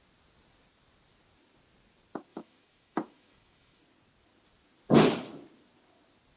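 Three short knocks, two close together and a third just after, then about two seconds later a much louder thump that dies away over about half a second.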